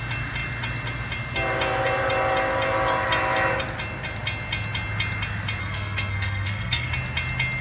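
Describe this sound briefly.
BNSF diesel freight locomotive sounding its horn in the grade-crossing pattern: two long blasts, one short and a final long one.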